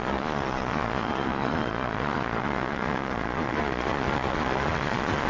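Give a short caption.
City street traffic.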